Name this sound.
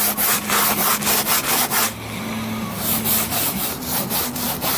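scrub brush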